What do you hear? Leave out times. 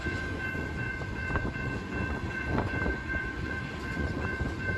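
Freight train of tank cars rolling past at a grade crossing.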